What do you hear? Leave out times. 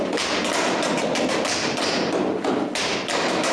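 Tap shoes striking a stage floor in unaccompanied rhythmic tap dancing, mixed with heavier thuds.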